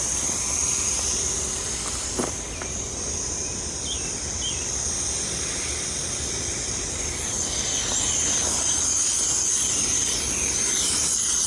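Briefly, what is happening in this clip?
Fine water spray from a garden hose nozzle hissing as it mists over plants and soil.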